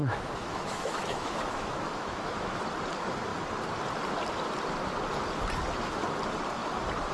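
Fast river current rushing steadily through a riffle. A short vocal sound comes right at the start.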